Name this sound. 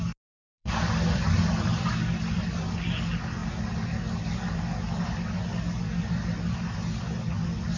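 engine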